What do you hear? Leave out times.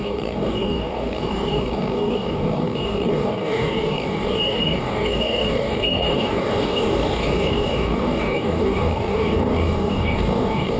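Wind and road rumble on a GoPro mounted on a road bike's handlebar as the bike rolls over asphalt.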